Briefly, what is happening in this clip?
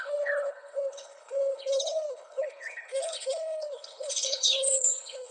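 A chorus of several birds singing and calling.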